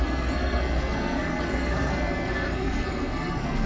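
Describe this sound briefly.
City traffic with buses heard from inside a car: a steady noise of engines running close by.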